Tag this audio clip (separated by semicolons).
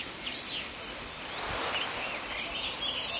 BIRDS; FIELDS; VILLAGE